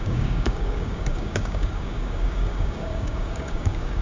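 Computer keyboard keys clicking in irregular runs as code is typed, over a faint low hum.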